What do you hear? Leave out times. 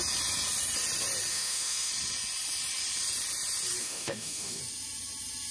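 Compressed air hissing out of a semi truck's air brake system while a trailer is being dropped.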